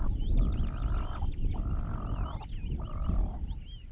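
Wildebeest calling: four short calls in a row, about one a second, over wind rumbling on the microphone.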